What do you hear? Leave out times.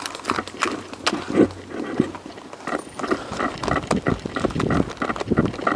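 Footsteps crunching on gritty concrete and rubble, with the rattle of gear and a carried airsoft rifle, as a player moves on foot.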